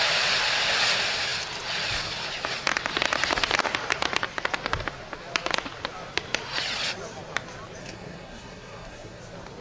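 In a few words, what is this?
fireworks rockets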